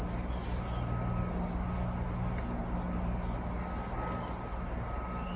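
Steady low engine-like hum, with faint short high chirps now and then.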